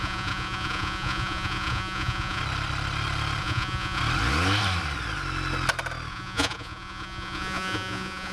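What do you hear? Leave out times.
Motorcycle engine at road speed with steady wind rush. Several times its pitch drops and climbs again as the throttle is rolled off and back on through bends.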